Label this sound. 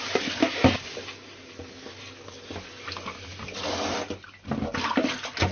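sink water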